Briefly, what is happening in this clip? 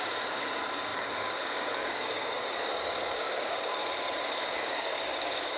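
Drilling rig machinery running steadily: a loud, even mechanical noise with constant high whining tones.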